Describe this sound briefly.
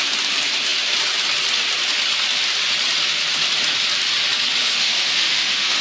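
Model trains running on the layout's track.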